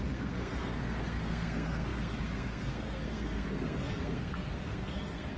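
Outdoor ambience: a steady low rumble with scattered short, high bird chirps and whistles.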